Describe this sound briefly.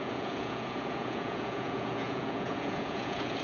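Diesel locomotives moving a hopper car.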